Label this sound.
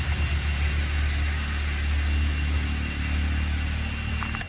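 engine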